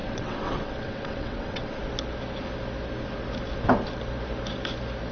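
Steady background hiss with a faint hum, scattered faint ticks and one soft knock about three and a half seconds in. The cat calls have stopped.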